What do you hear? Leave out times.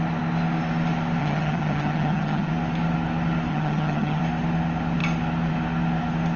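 A steady low machine hum made of several even tones, with a few faint clicks as a ring light is fitted and adjusted on its tripod stand.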